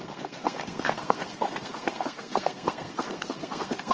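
Horse's hooves striking a gravel dirt road, a quick, uneven run of clops and crunches several times a second.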